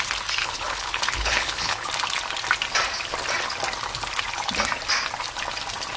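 Tomatoes and garlic frying in olive oil in a pan: a steady sizzle of many small crackling pops.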